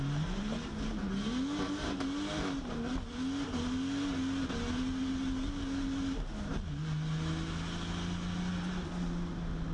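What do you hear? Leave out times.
Holden Commodore VL Turbo's turbocharged 3.0-litre straight-six under hard acceleration, heard inside the cabin.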